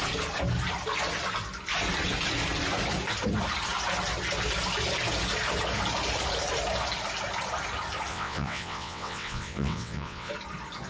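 Water pouring and splashing in a bathtub as a dog standing in it is rinsed with water poured from a plastic jug, with a few dull knocks; the splashing slowly dies down.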